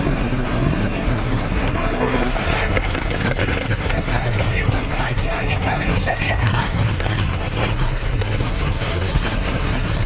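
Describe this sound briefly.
Ryko Softgloss XS automatic car wash heard from inside a pickup cab: water spray and cloth brushes working over the truck in a steady rush of noise.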